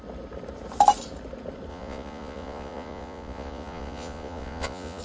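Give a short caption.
Rain pattering steadily on the roof of a Suzuki Hustler, heard from inside the car.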